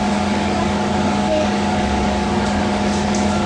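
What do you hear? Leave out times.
A steady machine hum with several fainter steady tones above it, under a few faint clicks from a knife slitting the plastic film wrapped around a ground beef chub.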